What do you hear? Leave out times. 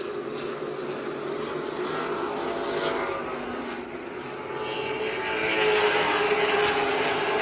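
Several short-track race cars' engines running as the field laps the oval.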